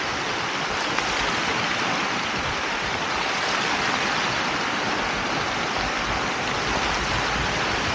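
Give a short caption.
Fountain jets spraying and splashing into a basin: a steady rush of falling water.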